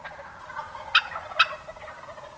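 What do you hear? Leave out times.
Wild turkeys calling: runs of sharp, rapid yelps and cutts coming in bursts.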